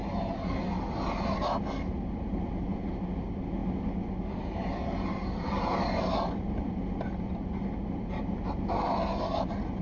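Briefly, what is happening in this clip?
Automatic car wash running over a stationary car, heard from inside.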